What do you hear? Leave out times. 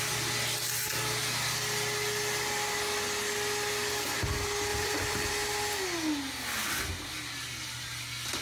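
A 3-kilo drum coffee roaster running with a steady low hum.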